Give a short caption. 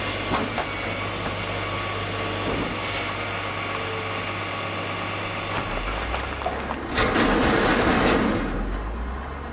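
Garbage truck engine running steadily while trash tumbles into the hopper, with scattered knocks and rattles.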